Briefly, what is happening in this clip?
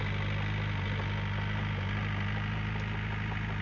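Diesel engine of a Komatsu D20 crawler bulldozer running steadily at constant speed, with two brief dropouts.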